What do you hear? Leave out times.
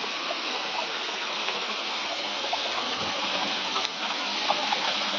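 Water from a small forest waterfall running over rocks in a shallow stream: a steady rush.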